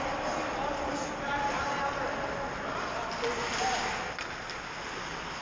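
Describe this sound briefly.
Ice hockey play heard from the bench: players' shouts mixed with sharp clacks of sticks and puck striking the boards.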